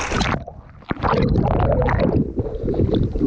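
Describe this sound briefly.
Sea water sloshing and gurgling around a kitesurfer and his board, with wind buffeting the microphone.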